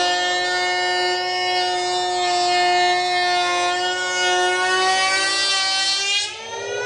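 Electric hand planer, mounted under a board as a thickness planer, running with a steady motor whine while a strip of wood is pushed through it at maximum depth of cut. Near the end the sound dips briefly, then the whine rises to a higher pitch as the workpiece clears the cutter and the motor speeds up.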